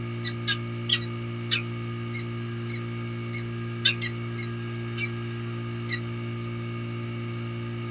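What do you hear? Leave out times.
Peregrine falcon calling at the nest ledge.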